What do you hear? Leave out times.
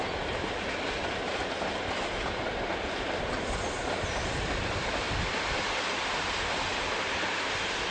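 An Intercity train hauled by an NS 1200-class electric locomotive rolling past with a steady running noise and repeated clicking of its wheels over the track.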